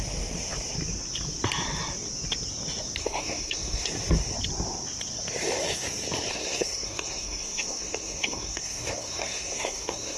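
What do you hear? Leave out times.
Insects, crickets or cicadas, chirring in a continuous high-pitched drone.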